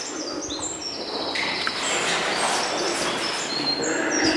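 Birds singing, many short high chirping notes, some falling in little steps, over a steady rushing noise that grows louder about one and a half seconds in.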